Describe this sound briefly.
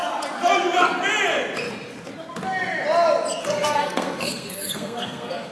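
Indoor basketball gym during play: voices of players and spectators echoing in the hall, with a basketball bouncing on the hardwood court.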